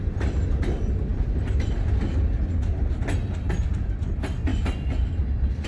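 Freight train of boxcars and double-stacked container cars rolling slowly past close by. A steady low rumble, with irregular sharp clicks and clanks of the wheels over the rail joints.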